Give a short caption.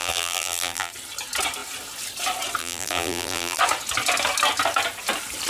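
Metal spoon clinking and scraping against a small metal pot over a stainless-steel sink, in a string of irregular clatters.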